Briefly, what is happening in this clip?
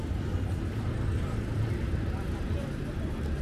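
City traffic ambience: a steady low rumble of road vehicles, with people talking nearby.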